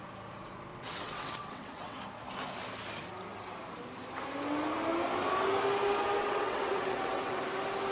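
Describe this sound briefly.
Outdoor traffic noise with a few knocks.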